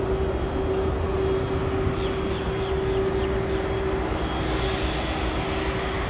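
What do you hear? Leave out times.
Jet airliner engines running, a steady rush of noise.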